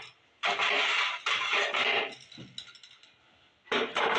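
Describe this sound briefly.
Plates and steel utensils clattering and knocking against a stainless steel sink as dishes are washed by hand, with the tap running.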